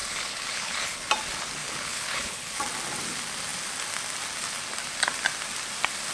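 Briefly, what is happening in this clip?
Sweet potato stems being stir-fried in a pan, sizzling steadily as two wooden spoons toss them. Scattered clicks of the wooden spoons against the pan.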